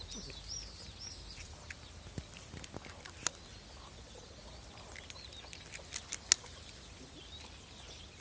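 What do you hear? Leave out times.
A cat crunching dry kibble, heard as scattered sharp clicks.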